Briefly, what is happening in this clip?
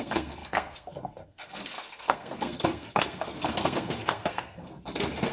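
Rough local shell stone slabs clattering and knocking against one another as they are pushed by hand off the bed of a small truck onto a pile. The knocks come in irregular quick runs.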